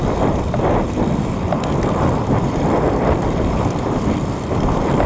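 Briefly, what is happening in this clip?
Wind buffeting the microphone of a camera on a road bike riding fast, a steady low rushing, mixed with the rolling noise of the tyres on asphalt.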